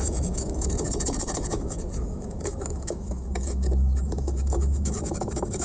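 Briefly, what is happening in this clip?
Scraping and rubbing by hand on an air-compressor head as it is cleaned: an uneven run of scratchy strokes with small clicks.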